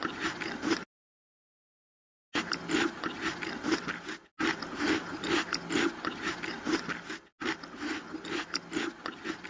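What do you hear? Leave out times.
Close-miked chewing and crunching of braised pig stomach and fresh vegetables.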